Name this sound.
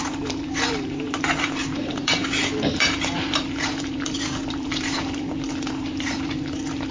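spatula in pan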